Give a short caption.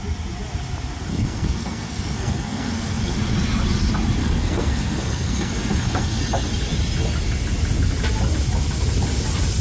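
LMS Black Five steam locomotive 44871 and its train passing close by, with loud hissing steam over the low rumble of the wheels on the rails.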